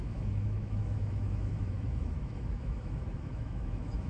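Steady low rumble of a moving car, road and engine noise heard from inside the cabin while driving.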